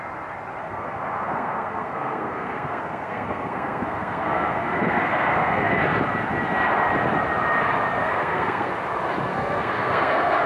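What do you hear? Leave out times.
Airbus A320-232 airliner on final approach, its IAE V2500 turbofans running at approach power. The sound grows louder as it nears.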